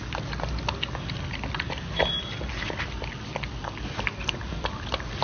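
A 45-day-old puppy eating Pedigree puppy food softened in water from a plastic bowl: faint, irregular chewing clicks, several a second.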